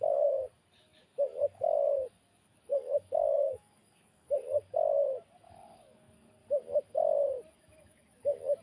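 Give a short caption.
Spotted dove cooing.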